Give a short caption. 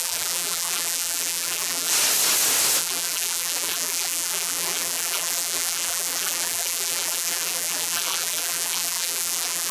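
Loud, steady hiss of steam blowing from the open cylinder drain cocks of rebuilt Bulleid West Country class steam locomotive 34046 Braunton.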